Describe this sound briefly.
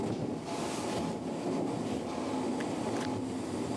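Steady running noise inside a moving passenger train carriage: the rumble of wheels on the rails.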